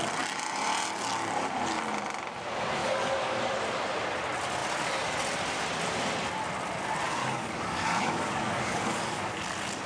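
Lifted pickup truck's engine revving up and down under heavy load as its tyres spin and churn through a deep mud pit; the truck makes little headway and is bogging down.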